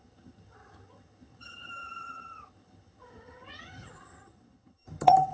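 Kittens meowing: a few thin, high calls, one held long and steady and the last one rising. Near the end, two much louder short tones sound, the second higher than the first.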